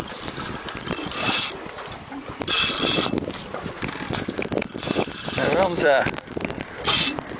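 Fishing reel worked against a big fish on the line, its mechanism whirring in several short spells among small handling knocks. A brief voice comes in about six seconds in.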